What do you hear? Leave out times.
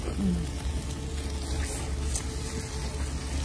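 Sliced onions, curry leaves and cumin seeds sizzling steadily in hot oil in a steel wok over a wood fire, with a few faint crackles.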